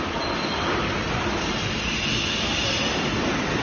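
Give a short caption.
HY-1300ZST PLC-controlled paper slitter-rewinder running, a kraft paper web travelling over its rollers: a steady, even mechanical noise.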